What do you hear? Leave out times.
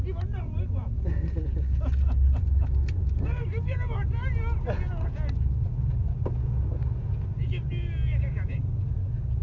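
People talking off and on over a steady low rumble.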